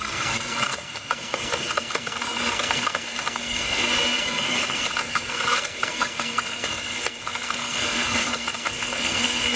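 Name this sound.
blender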